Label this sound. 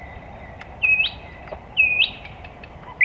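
nightingale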